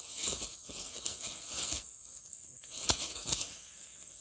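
Two spells of rustling, scraping noise, the second with a sharp click in it, over a steady high drone of insects.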